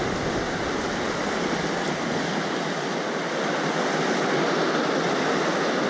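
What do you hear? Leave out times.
Sea surf breaking and washing over shoreline rocks, with some wind on the microphone.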